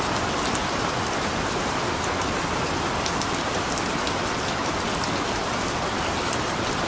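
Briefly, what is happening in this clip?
Steady recorded rain, an even hiss with many small scattered drop ticks. It serves as the masking track that hides quiet spoken subliminal affirmations.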